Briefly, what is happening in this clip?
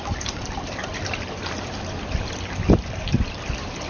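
Fresh water trickling steadily out of a boat's scupper where a manatee is drinking from the outflow, with a few dull low thumps now and then.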